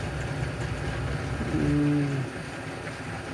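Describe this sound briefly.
Steady low machine hum.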